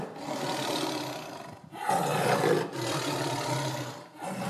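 Tiger roaring: long roars one after another, with short breaks between them.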